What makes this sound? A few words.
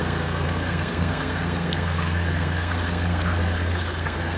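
creek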